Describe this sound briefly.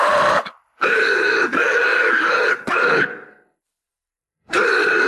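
Isolated deathcore harsh vocals with no instruments: screamed and growled phrases in three long passages with short breath gaps between them. The first passage is more broken.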